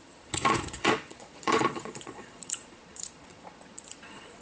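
Wet mouth sounds of a person tasting a spoonful of creamy, gritty habanero chili sauce: two loud smacking slurps in the first two seconds, then softer lip and tongue clicks.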